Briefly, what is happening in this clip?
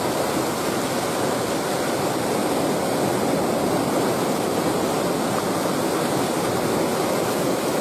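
Steady rushing of sea waves, slowly swelling and easing.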